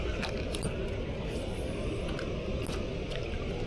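A few short, sharp light clicks, two of them louder, about a second in and near three seconds, over a faint steady background.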